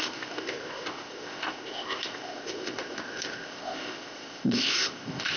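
Small scattered clicks and taps of foam adhesive dots being peeled from their sheet and pressed onto card stock, then a brief paper rustle about four and a half seconds in and a few soft thumps as the paper panel is picked up and handled.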